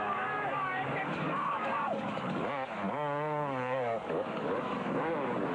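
250cc two-stroke motocross bikes revving on the track. About two and a half seconds in, one bike comes close, its engine note rising and wavering for over a second before it drops away.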